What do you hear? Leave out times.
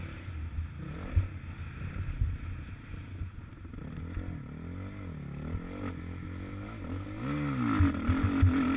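Motocross bike engine revving hard and easing off in repeated surges as the bike is ridden around the track. Rumbling buffeting and occasional sharp knocks and clatter run underneath.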